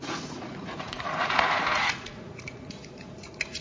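A pocket watch and chain being handled: a spell of rustling about a second in, then small light metallic clicks and clinks.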